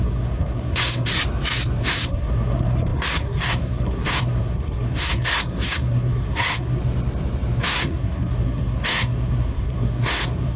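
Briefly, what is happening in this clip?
Gravity-feed airbrush spraying paint onto a model propeller in many short, irregular hissing bursts, over a steady low hum.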